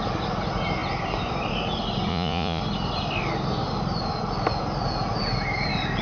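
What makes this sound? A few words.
birds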